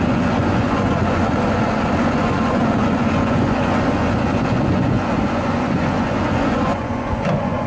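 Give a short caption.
Massey Ferguson 385 tractor's four-cylinder diesel engine running steadily while it powers the rear backhoe digging sand.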